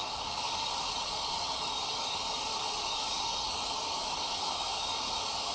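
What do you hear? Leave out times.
Electric hair dryer running on high, a steady whoosh of air with a faint high whine, blowing hot air into the intake of a cold 168F diesel engine to warm it for starting in freezing weather.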